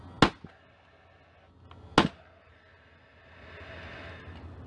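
Paslode 16-gauge angled finish nailer firing twice, about a second and three-quarters apart, driving nails into pine boards. About a second after the second shot a soft hiss swells and fades.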